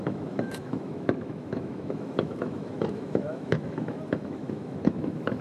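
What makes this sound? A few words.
fireworks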